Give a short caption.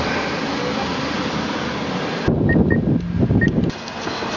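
A steady car-running noise.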